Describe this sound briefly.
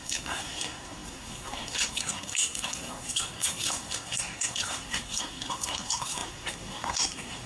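Close-miked eating of spicy braised river snails: wet chewing and smacking, with frequent irregular sharp clicks as the snail meat is picked out and bitten.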